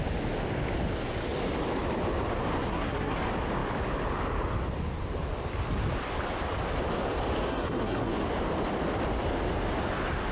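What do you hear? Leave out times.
Rough surf washing and breaking, with wind buffeting the microphone.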